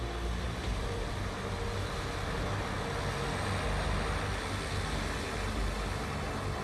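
Amphibious Cessna 208 Caravan's Pratt & Whitney PT6A turboprop running steadily at low power as the floatplane taxis on the water.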